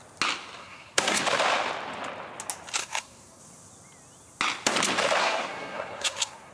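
Three loud 12-gauge shotgun shots, two close together near the start and one near the middle, each trailing off in a long outdoor echo, with a few fainter sharp cracks in between.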